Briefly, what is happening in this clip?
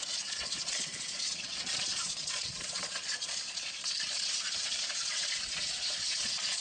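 Water splashing and dripping off a fishing net as its catch of small fish, crabs and eels is shaken out into a metal basin floating in shallow water, with many small patters and ticks throughout.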